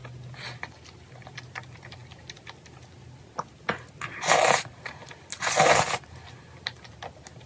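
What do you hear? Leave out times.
A person chewing and biting into tteokbokki with glass noodles: irregular small mouth clicks.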